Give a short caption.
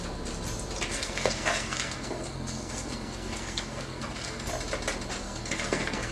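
Sliced vegetables being dropped by hand from a bowl into a frying pan: scattered light knocks and clicks of pieces landing and of the bowl and pan being touched.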